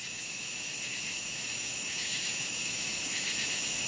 Soundscapes > Nature
Near 90 Minute Loop of Katydids and Crickets (no chimes)
I attempted to do another "condo deck recording" of nighttime Katydid and Crickets sounds. This time the windchimes were put away. However, this happened to be a busy night air travel wise. The sounds of commercial jets was almost non stop! What to do? I took a "clean sounding" 6 minute clip and I made a long loop of the insect sounds. Good for chilling or falling asleep to. Recorded with a Zoom H6 Essential. Edited in AVS Audio Editor.
night, nighttime, summer